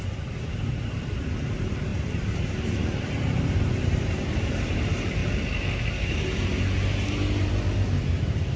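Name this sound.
vehicle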